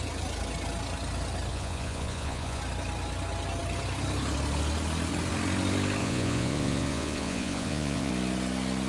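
Tractor engines of a Kubota 5501 and a New Holland 3600 working hard under heavy load in a tug-of-war pull. About four and a half seconds in, one engine's pitch climbs and then holds steady and high.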